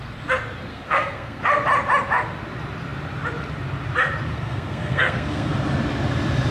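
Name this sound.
tram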